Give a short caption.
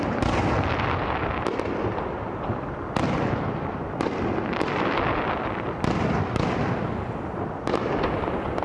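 Fireworks display: a dense, continuous barrage of shell bursts and crackling.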